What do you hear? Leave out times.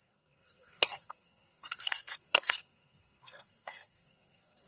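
Night insects chirring in a steady high-pitched chorus, with scattered clinks and scrapes of a metal fork against an enamel bowl of noodles.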